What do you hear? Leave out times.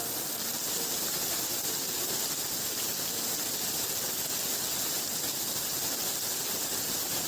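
Heavy rain falling steadily: a dense, even hiss of a downpour on leaves and pavement.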